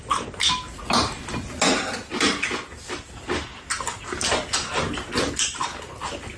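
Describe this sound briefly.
Close-up eating sounds: chewing with quick, irregular clicks and scrapes of spoons and chopsticks against bowls and the pan.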